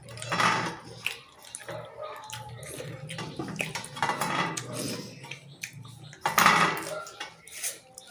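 Eating noises from rice and fish eaten by hand: a few short wet chewing and smacking bursts. A house cat meows once near the end, with a falling pitch.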